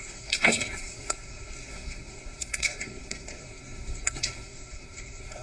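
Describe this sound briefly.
Light metal clicks and taps of a hand tool against the rocker arms and adjusters of a Maruti Suzuki Alto's open valve train during tappet clearance adjustment.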